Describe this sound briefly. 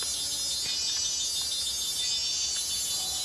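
Steady, high-pitched chorus of rainforest insects trilling and buzzing together.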